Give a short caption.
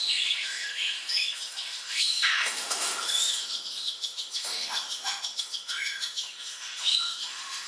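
Young African grey parrots, Congo and Timneh, squawking and calling over one another in a stream of short, repeated squawks and clicks.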